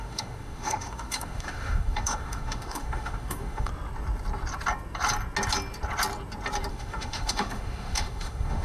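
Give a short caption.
A ratchet wrench clicking in irregular runs as it tightens a 3/4-inch nut and lock washer onto a bolt on a steel hitch bike rack's frame.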